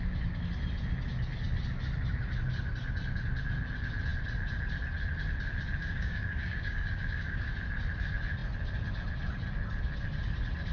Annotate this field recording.
in the Park, Bird calls, Frogs chirping, Traffic noise